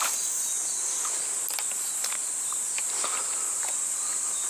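Cicadas singing in a steady, high-pitched drone, with a few faint clicks, one sharper a little before the middle.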